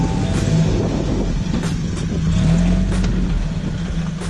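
Toyota Tacoma pickup's engine running steadily under load as the truck crawls over a dirt mound, swelling a little about halfway through, with a few sharp clicks.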